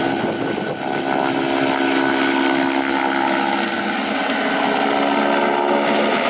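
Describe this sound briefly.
Aerospatiale AS 355 N Twin Star helicopter flying low after takeoff: its twin turboshaft engines and rotor running steadily, with a thin high turbine whine over the rotor noise.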